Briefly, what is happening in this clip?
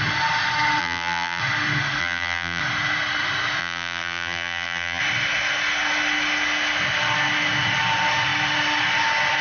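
Air-cooled CNC router spindle running at speed while the cutter carves into a wooden cylinder turning on the rotary axis: a steady whine with cutting noise, and a faint higher tone that comes and goes.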